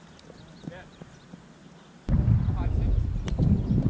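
Sharp slaps of the small rubber ball being hit during a Spikeball (roundnet) rally, three strikes spread over the few seconds. A little over halfway in, a loud low wind rumble on the microphone starts suddenly and becomes the loudest sound.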